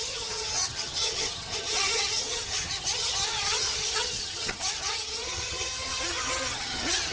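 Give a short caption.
Nitro-powered RC truggies racing on a dirt track, their small engines revving up and down in pitch as they accelerate and brake.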